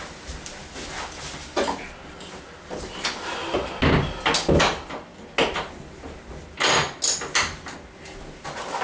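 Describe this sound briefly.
A string of knocks, clunks and clicks from someone moving about a small room and handling things, like a door, cupboard or drawer being opened and shut.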